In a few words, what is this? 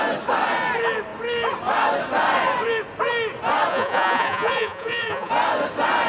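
crowd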